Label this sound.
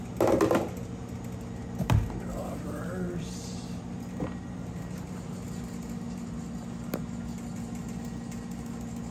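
plastic tub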